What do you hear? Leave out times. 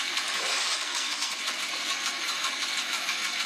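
Husqvarna chainsaw running continuously while cutting logs on a dull chain, the engine note dipping and climbing back several times.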